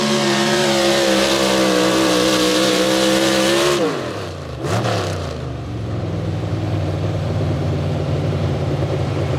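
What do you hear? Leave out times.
Pro Stock 4x4 pickup's big-block V8, fed by a single four-barrel carburetor, revving up as the truck launches on the sled pull.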